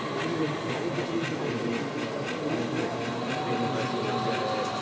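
HO scale model train of ore hopper cars rolling along the track, with light clicking of the wheels, over voices of people talking.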